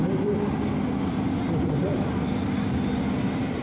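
A boat's engine running with a steady low drone as the boat comes in to the quay, with people's voices talking over it.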